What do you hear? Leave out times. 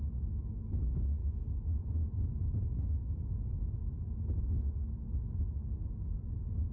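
Car cabin noise while driving: a steady low rumble of road and engine heard from inside the car.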